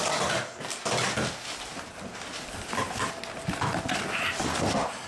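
Cardboard shipping-box flaps handled and brown kraft packing paper rustling and crinkling as it is pushed aside and pulled out, in irregular bursts with a few sharper crackles.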